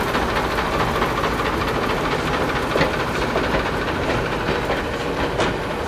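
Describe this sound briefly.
Ruston & Hornsby 0-6-0 diesel-hydraulic shunter running under power as it hauls a rake of coaches past.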